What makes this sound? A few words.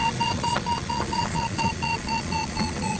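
variometer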